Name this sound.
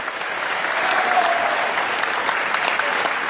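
applause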